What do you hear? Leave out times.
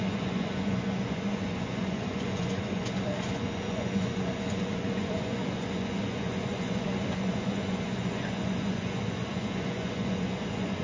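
Steady cabin noise of an airliner in flight, heard from inside the passenger cabin: an even rush of engines and airflow with a low hum.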